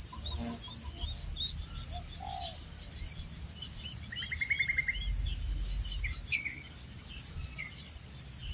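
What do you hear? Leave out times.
Evening insect chorus.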